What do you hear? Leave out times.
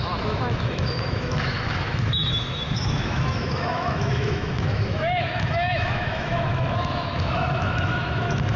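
Several basketballs bouncing on a hardwood court in a large, echoing gym, under indistinct chatter from players and spectators, with occasional short high squeaks.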